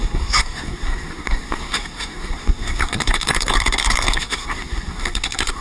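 Footsteps crunching in snow. Near the middle comes a rapid rasping run of clicks lasting about a second and a half, and a shorter one comes near the end.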